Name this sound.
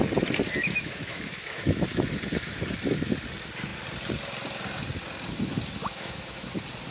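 outdoor ambience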